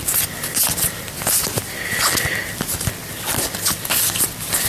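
Sleeved trading cards handled and flipped through by hand: soft, irregular clicks and rustles of card and plastic.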